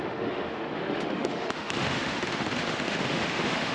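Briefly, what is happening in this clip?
Dense barrage of fireworks and firecrackers: continuous crackling and banging.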